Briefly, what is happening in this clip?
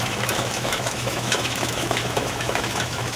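Hailstones pelting a backyard deck and yellow metal patio furniture.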